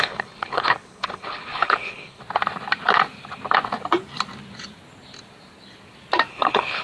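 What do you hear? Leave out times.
Irregular plastic clicks, knocks and scrapes as hands work the fuel cap of a Stihl FS 40 string trimmer. The sounds come in two spells of handling.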